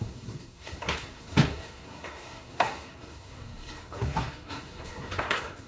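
Sheets of paper being handled and sorted, with several sudden sharp knocks and clatters; the two loudest come about a second and a half and about three seconds in.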